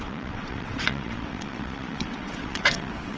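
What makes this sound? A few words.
hand tools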